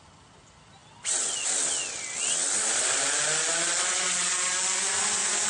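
Quadcopter's motors and propellers spinning up for takeoff: a sudden start about a second in, the pitch rising for a couple of seconds, then a loud, steady whine as the drone lifts off.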